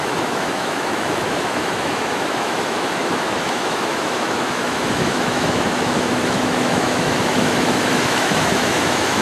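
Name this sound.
wind noise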